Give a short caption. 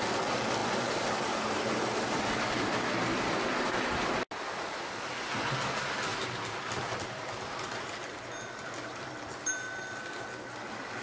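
Lionel postwar O-gauge toy train running on three-rail track: a steady rumble and rattle of wheels and motor.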